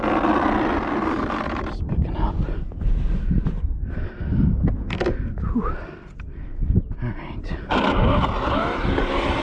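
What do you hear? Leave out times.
Stretched Hobao VTE2 RC car's three TP brushless motors on an 8S battery whining under power on a speed run, the pitch sliding up and down.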